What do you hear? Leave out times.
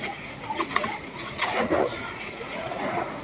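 Hands crumbling a lump of dry sand-cement mix, close-miked: a soft gritty crackle with scattered small crunches as the mix breaks apart and falls back into the tub.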